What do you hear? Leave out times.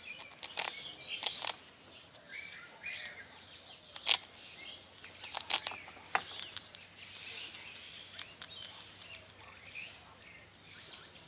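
A squirrel crunching hard toast, giving sharp crunches at irregular intervals, with birds chirping in the background and a steady high whine.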